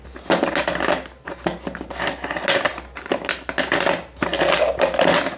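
Colouring pencils being stirred and shaken by hand inside a plastic cup to mix them, a clattering rattle in bursts of clicks with a short pause near the end.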